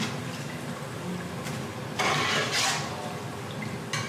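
Battered broccoli pieces deep-frying in hot oil in a stainless steel pot, a steady sizzle. About two seconds in there is a louder burst of sizzling and scraping as a metal spoon stirs through the oil and lifts pieces out.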